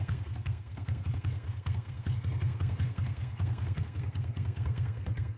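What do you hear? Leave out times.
1979 Harley-Davidson Ironhead Sportster's V-twin engine running at idle, a steady low, pulsing exhaust beat.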